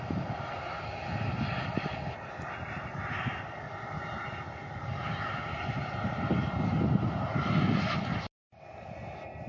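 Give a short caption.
Jet engines of an Airbus A321 airliner running as it rolls along the runway: a steady whine over a broad rumble that swells louder a few times.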